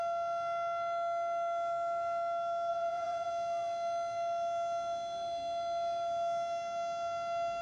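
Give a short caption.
An alarm or siren sounding one steady, unbroken mid-pitched tone that neither rises nor falls.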